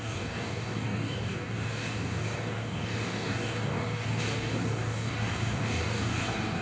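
Rhong RCMC-60A air-cooled screw chiller running, its 60 HP screw compressor and fans giving a steady low hum under an even rushing noise.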